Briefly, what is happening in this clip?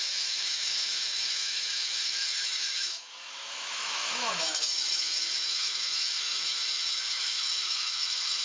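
Angle grinder cutting through a rusty cast-iron boiler section, with a steady high-pitched grinding of the abrasive disc on iron.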